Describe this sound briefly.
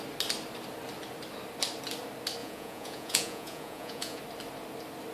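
A handful of small, sharp plastic clicks and taps as wire ends are handled and pushed into the terminals of a plastic fluorescent-tube lampholder.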